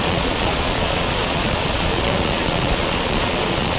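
Waterfall pouring into a rock pool: a steady, even rush of falling water.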